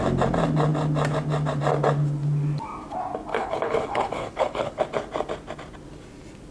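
Red crayon scratching short, quick strokes across a painted panel, about five a second, pausing briefly around three seconds in, then more strokes that fade out. A low hum sits under the first half.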